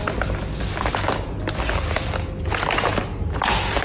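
Foil-lined meal pouches crinkling and rustling as hands press and shift them on a table, with scattered sharp crackles; one louder crackle comes near the end.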